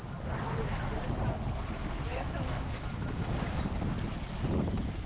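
Steady wind buffeting a hat-mounted camera microphone, with the low running noise of a fishing boat and the sea beneath it.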